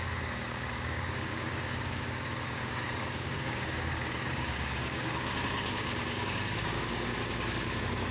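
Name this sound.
truck engine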